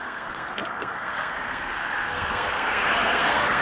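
A car passing on the street: tyre and road noise swelling gradually to its loudest near the end, then beginning to fade. A couple of light clicks sound about a second in.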